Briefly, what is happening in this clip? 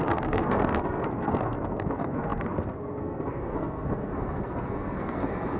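Wind buffeting the microphone and road noise from a camera riding along a road.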